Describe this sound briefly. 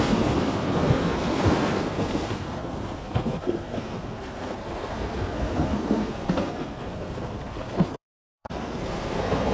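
Recorded ocean waves and surf: a steady rushing wash of water that swells and eases.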